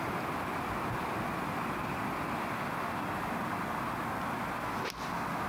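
A single crisp click about five seconds in: a new Cleveland gap wedge striking a golf ball on a 99-yard shot from the tee, over a steady outdoor hiss.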